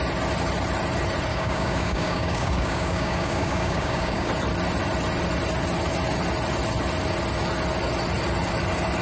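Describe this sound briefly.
Fire engine's engine running with a steady low rumble.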